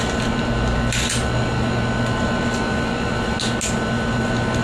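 Two pairs of short, sharp plastic clicks about two and a half seconds apart, from Beyblade spinning-top parts and a launcher being handled and fitted together while the next battle is readied.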